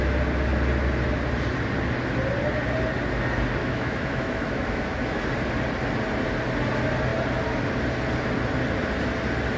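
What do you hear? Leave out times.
Steady mechanical rumble with a low hum, unbroken throughout.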